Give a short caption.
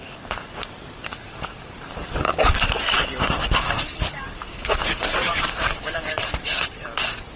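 People talking.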